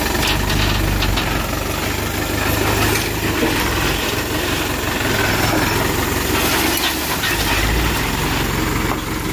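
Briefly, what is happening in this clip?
Dump truck engine idling steadily.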